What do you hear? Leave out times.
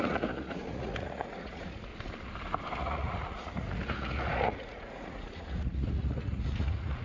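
Wind buffeting the microphone and mountain bike tyres rolling over a loose, dusty dirt trail at descending speed, a steady rumble with swishes of tyres sliding through the dirt and small rattling clicks from the bike.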